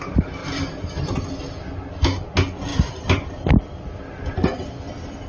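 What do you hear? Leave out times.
Hand caulking gun clicking now and then as its trigger is squeezed and the plunger rod advances, pushing silicone sealant along a wall joint, with faint rubbing in between.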